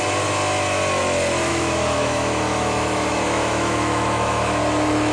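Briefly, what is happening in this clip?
Pulling truck's engine at full throttle under load.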